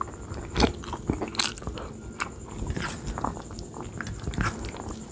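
A person chewing a mouthful of rice with kadhi and besan pakora eaten by hand: irregular wet chewing and mouth clicks, the sharpest about a half and one and a half seconds in.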